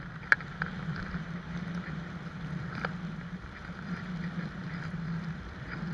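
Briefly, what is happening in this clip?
Sliding over groomed, packed snow on a downhill run: a steady scraping hiss with wind on the microphone and a few sharp knocks.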